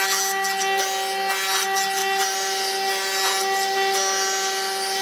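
Jointer running with a steady machine tone while a thick rough-sawn wooden block is fed across its cutterhead, the knives shaving the face with an uneven rasping hiss.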